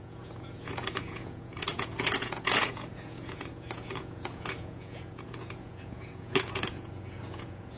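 Plastic activity toy on a baby seat clicking and rattling in several short bursts as a baby bats at and turns its parts.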